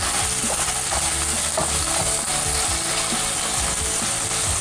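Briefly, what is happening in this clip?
Wooden spatula stirring and scraping a thick chicken masala around a nonstick kadai, with a steady sizzle from the hot pan. The spatula knocks against the pan now and then.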